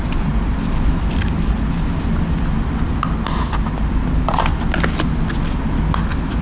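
Small clear plastic jewellery boxes being handled, giving a handful of sharp plastic clicks and taps about halfway through, the loudest a single snap. A steady low rumble runs underneath.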